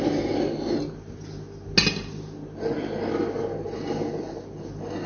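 A kitchen knife cutting rolled pastry dough around an upturned porcelain plate, the blade rubbing and clinking against the plate's rim, with one sharp clink about two seconds in.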